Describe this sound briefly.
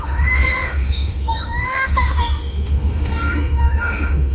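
Steady high-pitched chorus of crickets.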